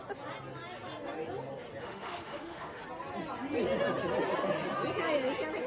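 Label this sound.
chatter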